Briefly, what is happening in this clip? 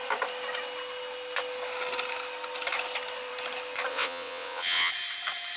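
Mortising machine running, its bit cutting a long slot in a wooden board.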